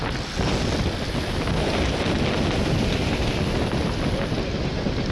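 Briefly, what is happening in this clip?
Steady wind rushing over the microphone of a camera riding on a road bike at speed, with scattered light clicks and ticks.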